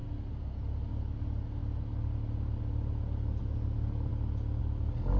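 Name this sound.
car exhaust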